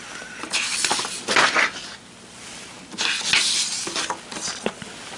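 Soft paper rustling with a few sharp clicks, in two spells of about a second each: script pages being handled on a stand at a close microphone.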